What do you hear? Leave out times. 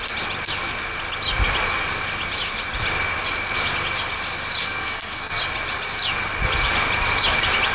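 Small birds chirping on and off in the background, over a steady thin high whine.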